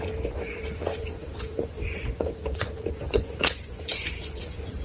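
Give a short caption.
Close-miked eating sounds: wet chewing and lip-smacking of rice and chicken curry eaten by hand, with many irregular clicks and smacks.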